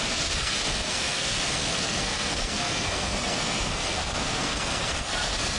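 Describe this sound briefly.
Ocean surf breaking and washing up the sand in a steady, continuous rush, with wind buffeting the microphone and adding a low, fluttering rumble.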